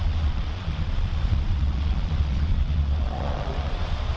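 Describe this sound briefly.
Wind buffeting the microphone with a heavy, continuous low rumble, over the steady wash of small waves breaking on a sandy shore.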